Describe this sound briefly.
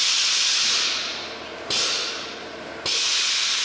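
Air suspension on a Mazda letting air out of its air springs as the car is lowered.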